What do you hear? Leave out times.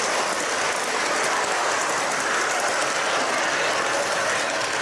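Model train rolling along metal track, picked up by a camera mounted on its last wagon: a steady, dense metallic rattle of wheels and running gear that carries on without a break.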